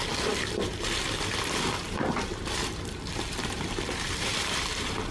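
Shredded-paper packing filler and bubble wrap crinkling and rustling as they are pulled off a small wrapped item by hand, with a few sharper crackles.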